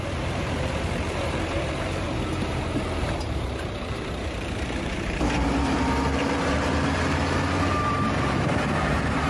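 Heavy truck engine running steadily, stepping up abruptly to a louder, fuller running sound a little past halfway.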